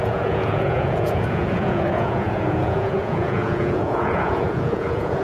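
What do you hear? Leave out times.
Hawker Hunter F58A jet's Rolls-Royce Avon turbojet in flight: a whining tone that shifts in pitch while the jet is distant.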